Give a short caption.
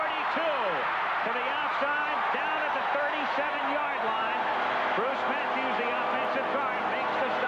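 Large stadium crowd cheering loudly and steadily after an interception, a mass of many voices at once.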